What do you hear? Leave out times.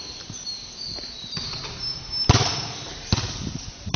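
Irregular knocks, thumps and rubbing of a phone being handled and carried while it films on the move, with short high bird chirps in the background.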